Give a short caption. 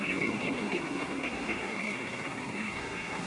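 A small bird calling faintly.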